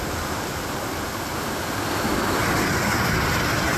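Sea surf breaking and washing over a rocky shoreline, a wave swelling louder over the last second and a half, with wind rumbling on the microphone.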